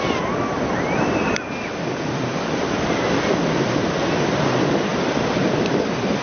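Steady rushing noise of wind buffeting the microphone, mixed with ocean surf, with one sharp click about one and a half seconds in.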